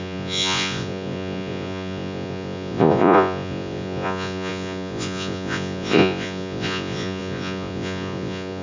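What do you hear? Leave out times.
Kitchen utensils clinking against a glass mixing bowl while flour and chopped pistachios are added and stirred in with a fork.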